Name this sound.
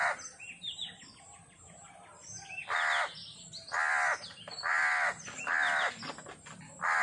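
crow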